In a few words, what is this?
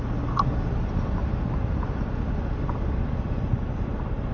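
traffic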